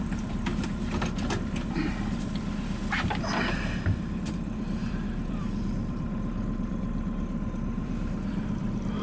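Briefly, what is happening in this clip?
Boat outboard motor running steadily at low speed, a constant low hum, with a few scattered knocks and clatters.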